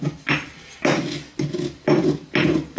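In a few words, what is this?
mortar and pestle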